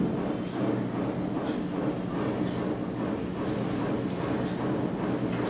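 A steady mechanical hum over a low rumble, with a faint, constant pitched drone.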